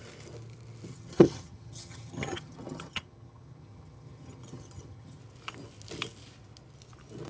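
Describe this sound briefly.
Scattered handling knocks and light rattles.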